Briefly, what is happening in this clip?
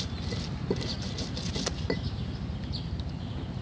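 Stone pestle grinding chilies in a stone mortar.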